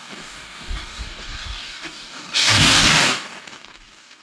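Pyroland Nitroglycerin silver-tail firework rocket launching: one loud rushing hiss of just under a second, about two and a half seconds in, that fades as the rocket climbs.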